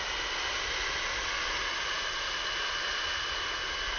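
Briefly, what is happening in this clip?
Scale Kaman K-MAX coaxial helicopter model's small gas turbine running steadily with a high whine over the rush of its rotors. The tone of the rushing slowly sweeps up and down as the helicopter moves about while hovering with a sling load.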